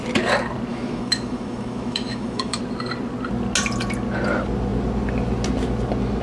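Liquid splashing and dripping into a glass blender jar, with a few light clinks of glass and a sharper clink about three and a half seconds in.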